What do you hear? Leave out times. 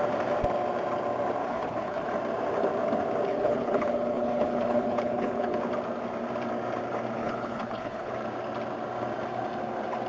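S gauge model train running: the steady hum of the two diesel switcher locomotives' motors, with the cars' wheels rolling and clicking over the tinplate track. Steady tones in the hum fade in and out as the locomotives pass.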